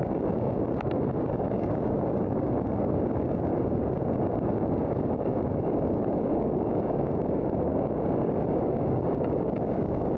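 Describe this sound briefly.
Wind buffeting the microphone of a camera on a mountain bike descending a dirt singletrack, a steady rushing blended with the rumble of the tyres over the trail. A few sharp clicks and rattles come through.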